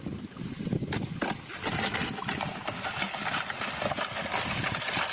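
A catch of small fish being shaken out of a mesh trap net into a plastic bucket: a dense, quick patter of wet slaps and rustling from flapping fish, wet netting and dripping water, thickening about a second in.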